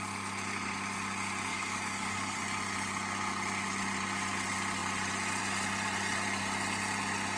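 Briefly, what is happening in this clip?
Minneapolis-Moline G1000 four-wheel-drive tractor engine working hard at steady revs under load while pulling a sled, growing steadily louder as it comes closer.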